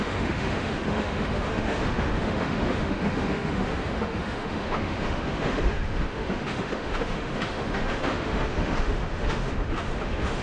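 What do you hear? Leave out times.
Covered hopper cars of a long freight train rolling slowly past, steel wheels on the rails giving a steady rumble with scattered clicks and knocks. Wind buffets the microphone.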